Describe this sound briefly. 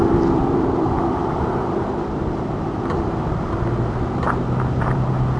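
Road traffic.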